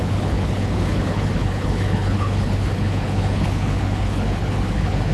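MTR C-Train electric multiple unit running, heard from inside the carriage: a steady low hum with the rumble of wheels on the track.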